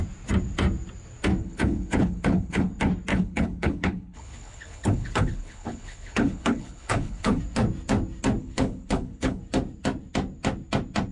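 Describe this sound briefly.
Hammer nailing wooden slats to a cabinet frame.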